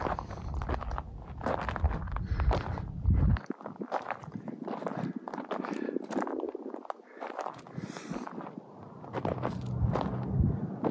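Footsteps crunching on loose gravel and dirt, faint and uneven, with a brief lull a little past the middle.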